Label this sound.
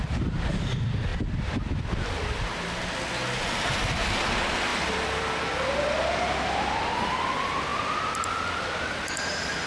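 siren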